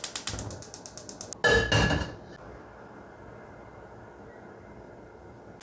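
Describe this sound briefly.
Eggs being beaten with a spoon in a stainless-steel bowl.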